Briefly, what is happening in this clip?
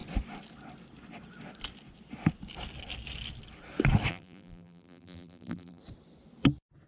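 Handling noise: clothing rubbing over the camera's microphone.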